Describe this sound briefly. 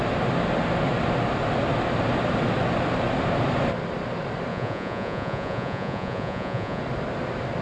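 Steady rush of wind and water on a ferry's open deck, with the ship's low engine hum underneath. The level jumps up or down abruptly a few times.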